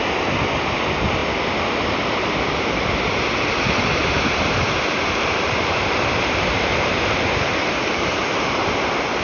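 Small waves washing up over a shallow sandy beach, a steady hiss of surf and foam, with light wind rumbling on the microphone.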